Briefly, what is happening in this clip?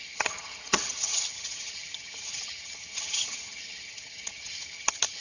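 Bonfire of dry bamboo canes and brush crackling, with frequent sharp pops and several loud bangs as the bamboo bursts in the heat.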